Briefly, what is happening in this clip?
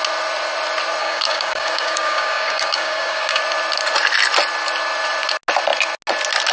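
Egg sizzling in a rectangular tamagoyaki pan while wooden chopsticks tap and scrape against the pan as the omelette is rolled, with clusters of sharp clicks. A steady hum runs underneath.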